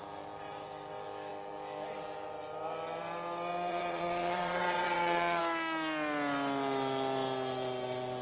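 Engine of a giant-scale radio-controlled Fokker D.VII model biplane running in flight, a steady buzzing note. It gets louder toward about five seconds in, the note climbing, then drops in pitch as the plane passes.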